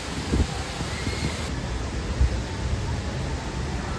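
Steady rushing of water from the Palais Longchamp cascade fountain, with irregular low rumbles underneath.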